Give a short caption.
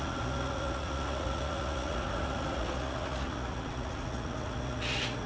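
Engine of an Irisbus Citelis 18 articulated city bus idling steadily while the bus stands at a stop.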